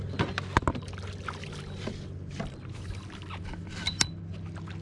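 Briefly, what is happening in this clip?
Boat motor running steadily at a low idle, with scattered knocks and clatters on the boat.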